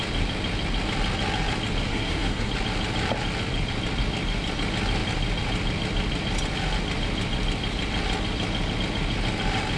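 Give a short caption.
Motorhome's gasoline V8 engine idling steadily, heard with the engine cover off inside the cabin. It is run warm so the newly rebuilt transmission's fluid level can be read and topped up.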